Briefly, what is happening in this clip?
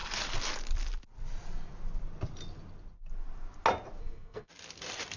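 Crinkling and rustling in several bursts, like something being handled.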